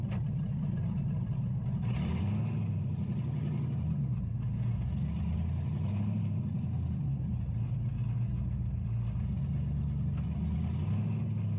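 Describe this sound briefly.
A Dodge Dakota's swapped-in 5.3 L LM7 V8 running as the truck pulls away, heard from inside the cab.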